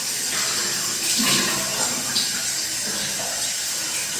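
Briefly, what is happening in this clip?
Tap water running steadily into a bathroom sink, with a few splashes as water is scooped onto the face.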